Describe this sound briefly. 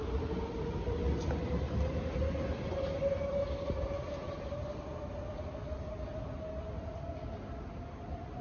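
SMRT Kawasaki–CSR Sifang C151A metro train accelerating out of the station: its traction motors give a whine that climbs steadily in pitch as it speeds up, over a low rumble of wheels on the track.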